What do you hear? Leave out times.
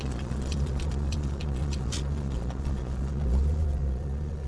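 Corvette V8 engine running, heard from inside the cabin as a steady low rumble.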